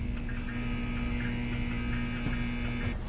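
A steady hum made of several fixed tones, with a faint regular ticking in it, that cuts off about three seconds in and gives way to a rushing noise.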